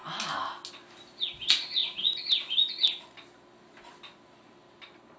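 Plastic bottle of carbonated soda being opened and handled: a short hiss, then a quick run of about six high, squeaky chirps.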